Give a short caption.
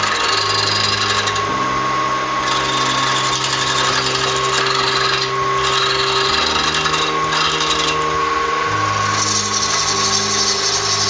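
Wood lathe spinning a cherry-wood blank while a hand-held turning gouge cuts into it, giving a steady scraping rush of shavings coming off.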